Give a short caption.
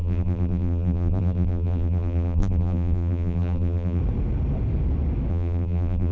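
Steady roar of a jet airliner's turbofan engines and rushing air, heard inside the passenger cabin during the descent toward landing.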